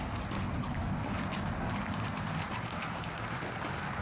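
Horses' hooves striking the ground as two horses are led at a walk: a string of irregular, fairly quiet hoof strikes.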